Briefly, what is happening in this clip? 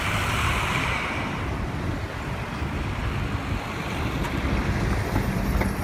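City street traffic: bus and car engines running and passing, a steady low rumble with a few louder swells as vehicles go by.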